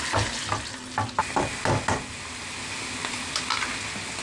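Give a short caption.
A knife chopping green pepper on a plastic cutting board.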